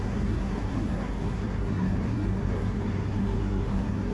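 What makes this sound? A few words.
machine hum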